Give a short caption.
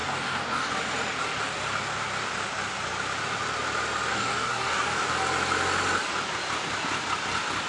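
JCB 2DX backhoe loader's diesel engine running under load.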